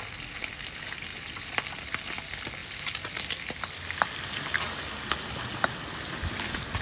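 Stone pestle pounding and grinding chillies and vegetables in a stone mortar: irregular sharp clicks and crackling, with a few dull thumps near the end.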